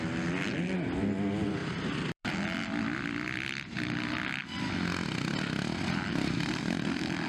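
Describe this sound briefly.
Several MX1 motocross bikes racing, their engines revving up and down over and over as riders throttle into and off the jumps.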